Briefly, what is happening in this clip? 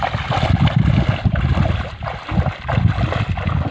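Footsteps splashing and sloshing through shallow water in a flooded, grassy field, under an irregular low rumble of wind buffeting the microphone.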